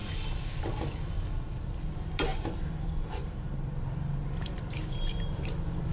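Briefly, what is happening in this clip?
Water hissing and sizzling in a hot pan of fried semolina and vegetables just after it is poured in.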